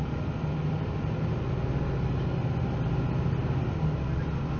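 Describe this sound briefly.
Engine of a MAN NG 313 articulated bus, a six-cylinder diesel, running steadily as heard from inside the bus.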